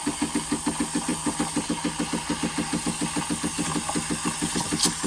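Decent espresso machine's steam wand steaming a small jug of milk: a steady hiss over a rapid, even chugging pulse, about six or seven beats a second. A brief sharp spurt of hiss comes about four and a half seconds in.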